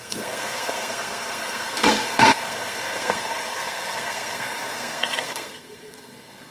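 Two sharp knocks about half a second apart, over a steady hiss that stops suddenly about two seconds before the end.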